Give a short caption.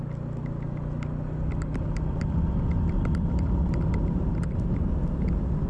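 Motorcycle engine running while riding, with wind and road noise.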